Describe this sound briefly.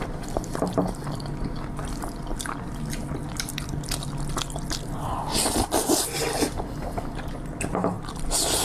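Close-up eating sounds.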